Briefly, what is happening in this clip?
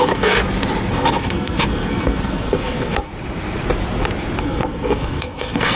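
Handling noise from a Canon EOS M50 mirrorless camera: scattered sharp clicks and short scrapes as its flip-out screen is swung round and the body is turned in the hands.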